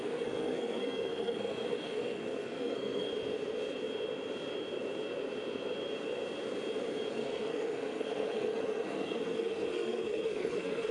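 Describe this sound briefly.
Homemade gas forge running, its burner fed with air by a vacuum cleaner used as a blower: a steady roar of flame and rushing air with a thin, high whine over it.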